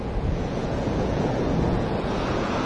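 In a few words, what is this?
ocean surf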